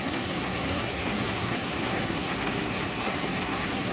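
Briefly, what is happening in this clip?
Chunks of burbot simmering in melted butter with onion and green pepper in a frying pan: a steady bubbling sizzle with faint crackles.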